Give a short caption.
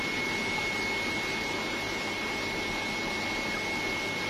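Steady machine noise: an even rushing hum with a constant high-pitched whine running through it.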